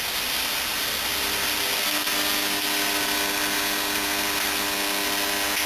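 Burnt-out RF welder transformer buzzing under mains power with a steady hiss, its shorted secondary winding smoking; a steady buzz with several overtones comes in about one and a half seconds in.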